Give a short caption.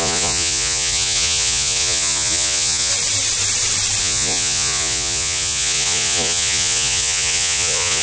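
Catla fish steaks shallow-frying in hot oil in a pan: a steady, even sizzle.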